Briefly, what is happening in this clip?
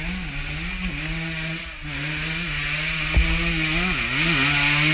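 Two-stroke dirt bike engine revving up and down over and over as it claws up a muddy slope.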